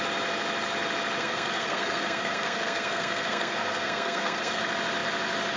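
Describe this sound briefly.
Converted Abene VHF-3 CNC milling machine face milling a metal block with a round-insert face mill at 720 rpm, 1.5 mm deep.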